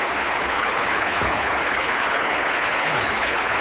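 Large concert-hall audience applauding steadily, welcoming a performer onto the stage.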